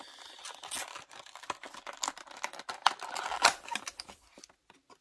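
Clear plastic blister from a diecast model's package being flexed and pried open by hand: crinkling and crackling with many quick sharp clicks, the loudest snaps about three seconds in.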